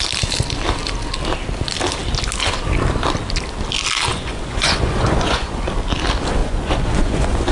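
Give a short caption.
Close-up eating sounds: crisp lettuce leaves bitten with sharp crunches.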